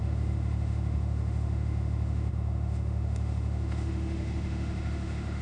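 Kubota 4x4 utility vehicle's engine running at a steady speed.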